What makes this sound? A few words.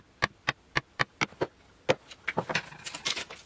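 awl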